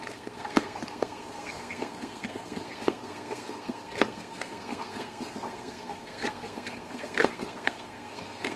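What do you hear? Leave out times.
Hand-turned tapered reamer shaving out a hole in a plastic tackle box lid: irregular small clicks and scrapes as the blade bites the plastic, a few of them louder.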